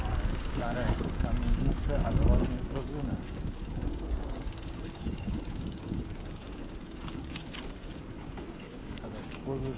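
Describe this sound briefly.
Bicycle rolling over cobblestone paving.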